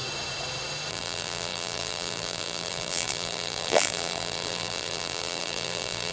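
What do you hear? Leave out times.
A golf iron swung through deep rough and striking the ball to chip it out.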